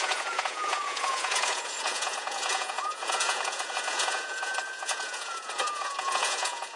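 Police car siren on a slow wail, its pitch gliding down, jumping back up about three seconds in and falling again. Under it, a dense clatter and rattling from the patrol car as it drives.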